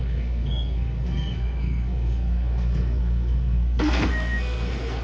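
Steady low hum of a stopped JR West 223 series electric train, heard beside its doors. About three and a half seconds in there is a sudden clatter, and a faint hiss continues after it.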